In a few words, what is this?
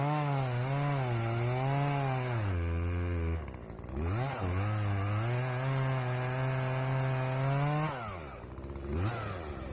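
chainsaw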